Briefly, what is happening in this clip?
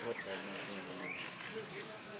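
A chorus of insects keeps up a steady, high-pitched drone, with a few faint short chirps scattered over it.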